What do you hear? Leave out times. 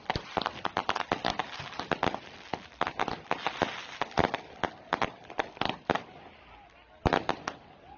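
Fireworks going off in a dense barrage: rapid crackling and popping of bursting aerial shells and firecrackers.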